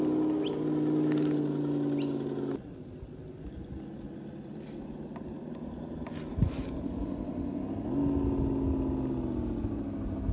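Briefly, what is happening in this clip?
Huangbo 1/10-scale RC crawler's electric motor and gearbox whining as it drives over rough ground, the pitch rising and falling with the throttle.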